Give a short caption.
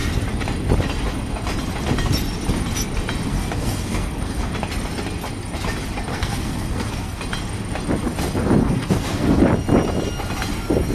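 CSX freight train's tank cars and boxcars rolling past close by, their wheels clattering over the rail joints.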